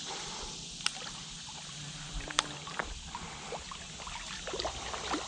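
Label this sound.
water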